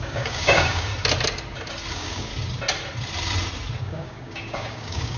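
Overhead hoist lowering a battery pack on its chain: a steady mechanical hum with a few short clanks along the way.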